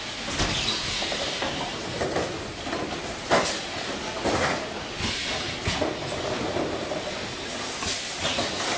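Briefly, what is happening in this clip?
Automatic piston filling line running.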